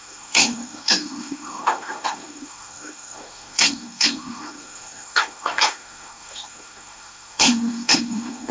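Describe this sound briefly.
Click-type torque wrench tightening the cylinder head bolts of a Ford 302 V8 on the final 70 foot-pound pass. Each pull ends in a sharp double click, the sign that the set torque has been reached.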